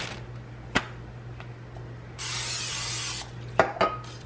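Canola oil cooking spray hissing onto a flour tortilla in one steady burst of about a second, midway through, after a shorter hiss at the start. A few light taps from the tortillas and plate.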